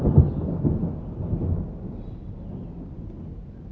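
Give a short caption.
Thunder rumbling.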